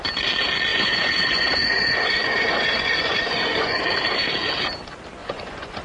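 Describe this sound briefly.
Steel axe blade being ground on a wheel-driven grindstone: two long rasping, ringing passes.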